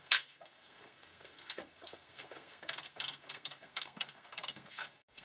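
Quick, irregular clicks and taps of buttons being pressed on a white corded desk telephone, with no dial tones heard; they cut off abruptly a little after five seconds.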